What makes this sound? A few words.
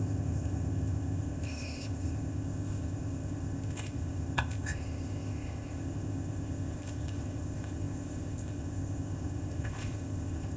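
fork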